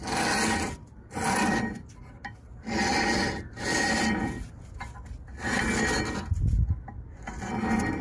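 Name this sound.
screwdriver scraping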